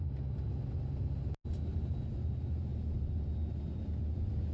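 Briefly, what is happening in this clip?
24-valve Cummins diesel in a Dodge Ram pickup, heard from inside the cab while driving: a steady low engine drone with road noise.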